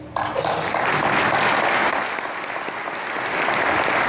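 A crowd applauding, starting suddenly about half a second in with many hands clapping at once.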